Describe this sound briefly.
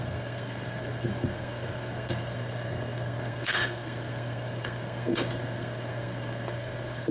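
Plastic clips of a Nexus 4's back cover snapping loose as it is prised off by hand.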